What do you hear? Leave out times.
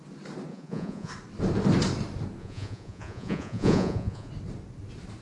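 Side-by-side refrigerator being worked through a doorway with its doors open.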